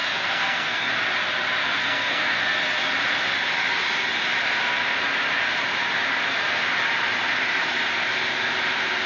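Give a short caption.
Metal lathe running steadily with a steel shaft spinning in its chuck: a constant loud mechanical noise with a few faint steady tones.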